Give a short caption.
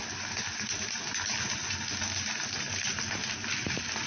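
Egg frying in hot oil inside a slice of bread in a nonstick pan: a steady sizzle full of small crackles.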